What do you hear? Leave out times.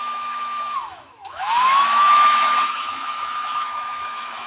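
Philips HP8108 400-watt hair dryer running, its fan motor giving a steady whine over the rush of air.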